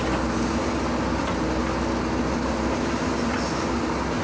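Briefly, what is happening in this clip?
JCB 3DX backhoe loader's diesel engine running steadily under load as the backhoe arm digs and swings, with a few short sharp clanks from the bucket and ballast now and then.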